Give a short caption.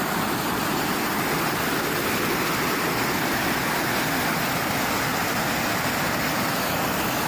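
Lower tier of the Tahkadon mountain waterfall: a steady roar of water pouring over rocks.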